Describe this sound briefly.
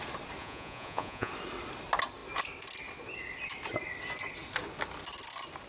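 Irregular metallic clicks and clinks of a socket wrench and bolts as a Land Rover's front brake caliper is bolted back on.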